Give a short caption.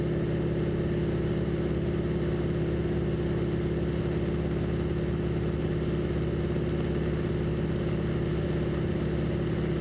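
North American Harvard II's Pratt & Whitney R-1340 Wasp radial engine and propeller running steadily in flight, heard from inside the cockpit as a constant drone.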